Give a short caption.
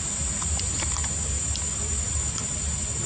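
Steady outdoor background of a low hum with a thin, steady high insect tone over it, and a few faint scattered ticks.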